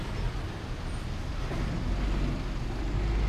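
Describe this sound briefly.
Street traffic.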